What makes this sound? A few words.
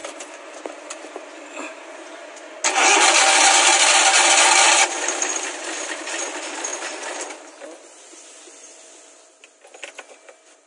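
car engine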